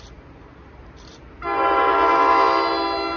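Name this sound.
train horn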